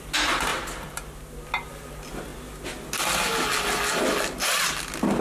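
Cordless impact driver running in several short bursts, driving small screws into a sheet-metal cover plate on an aluminium Subaru engine block. The longest burst comes about two and a half seconds in.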